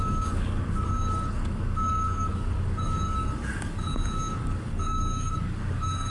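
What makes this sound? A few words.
reversing alarm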